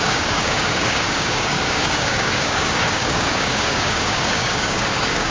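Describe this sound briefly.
Steady rain.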